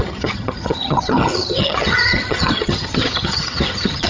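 Footsteps on a dirt park path, scattered short knocks. A person's voice is heard briefly about two seconds in.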